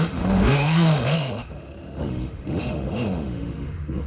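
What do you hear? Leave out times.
Motorcycle engines running and revving, their pitch rising and falling again and again as the bikes ride.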